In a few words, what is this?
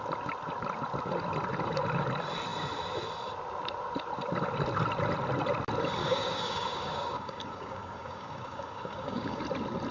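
boat engine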